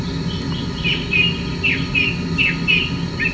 Helsinki Airport (HEL), Vantaa, Finland - Smoking room
Waiting for flight to Reykjavik, smoking room with artificial nature ambience. (XY, Sony PCM D50)